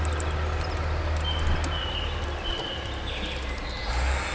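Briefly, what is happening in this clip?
Small birds giving short chirping calls at a seed feeder, with scattered sharp clicks of sunflower seeds being cracked, over a steady low outdoor rumble.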